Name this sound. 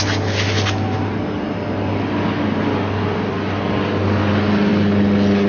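engine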